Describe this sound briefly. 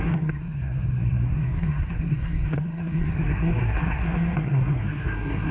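1996 Sea-Doo GSX 800 personal watercraft at speed, its Rotax 787 two-stroke twin engine running hard under throttle.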